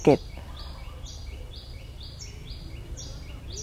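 A high chirp repeating evenly about twice a second, from a bird or insect outdoors, over a low steady rumble of background noise.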